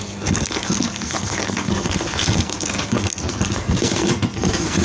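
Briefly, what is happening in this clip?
Cardboard model-kit box being opened and handled, with plastic parts bags crinkling: a quiet start over a faint steady hum.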